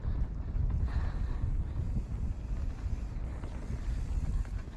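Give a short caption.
Wind buffeting a helmet-mounted camera's microphone while a mountain bike descends a dirt trail, a steady low rumble with tyre noise over dirt and a few sharp clicks.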